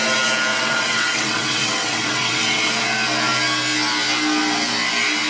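Corded angle grinder running steadily while grinding or cutting the edge of a white enamelled bathtub: a constant motor tone under a harsh, hissing grind.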